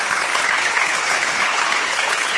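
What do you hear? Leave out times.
A large audience applauding, a dense, steady clapping.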